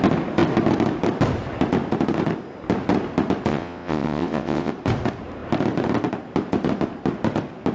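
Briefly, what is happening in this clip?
Aerial fireworks going off in quick succession.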